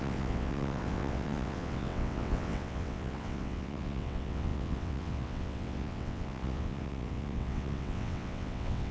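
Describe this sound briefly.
Ocean surf crashing and churning steadily in rough water, with wind buffeting the microphone.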